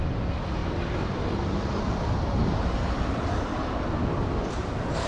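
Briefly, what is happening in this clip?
Steady vehicle noise, heavy in the low end with a hiss over it.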